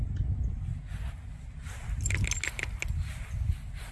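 Metal tags and leash clip on a small dog's collar jingling briefly, a little over two seconds in, over a low steady rumble.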